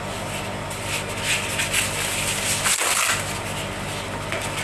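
Paper towel rustling and crinkling as it is pressed onto and peeled off a wet, freshly stained balsa wood gate to blot up the stain, with the loudest rustle about three seconds in. A faint steady hum sits underneath.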